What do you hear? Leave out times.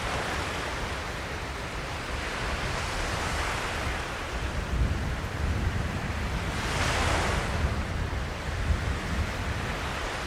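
Rough surf breaking on the shore.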